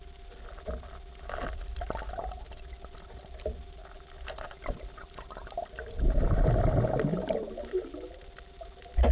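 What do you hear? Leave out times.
Underwater sound picked up by a diver's camera on a reef: scattered clicks and crackles over a faint steady hum.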